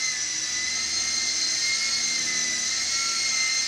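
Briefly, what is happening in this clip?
Silverlit Sky Eye toy RC helicopter flying: a steady high-pitched whine from its small electric motors and spinning rotors, the pitch wavering a little as it moves.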